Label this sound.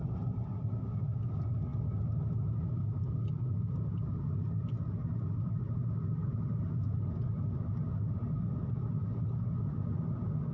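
car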